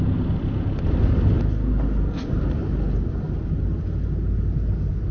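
Small ferry boat's engine running with a low steady rumble as the boat comes in to the landing, with a few brief knocks about a second or two in.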